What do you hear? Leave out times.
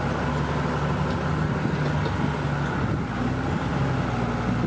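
New Holland TM150 tractor's diesel engine working hard as it pushes a front snow plough through drifts, heard from inside the cab.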